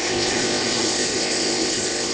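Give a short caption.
A power saw cutting wood.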